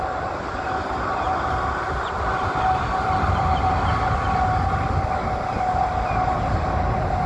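Wind rumbling on the microphone over a steady hum.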